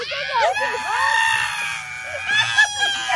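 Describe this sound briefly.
Excited high-pitched screaming.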